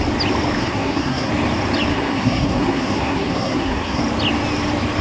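Insects chirping in a steady pulsing rhythm, about two to three pulses a second, with a bird's short falling whistle heard four times.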